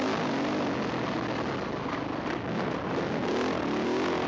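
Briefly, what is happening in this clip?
Yamaha YZ450F four-stroke single-cylinder motocross engine, heard from the rider's helmet camera, running loud under hard riding, its pitch rising and falling as the throttle opens and closes.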